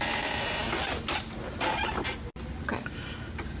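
Handling noise from a stone dental cast being lifted off a paper-covered bench and turned in the hand: about a second of scraping and rustling, then a few light clicks and knocks.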